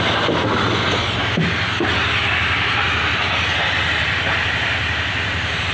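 Black & Decker steam mop giving off a steady hiss of steam as it is pushed over floor tiles, with a few short low knocks in the first two seconds as the mop head bumps along.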